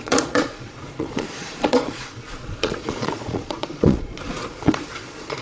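Sealed cardboard boxes of baseball cards being handled and set down on a table: a series of irregular light knocks and scrapes.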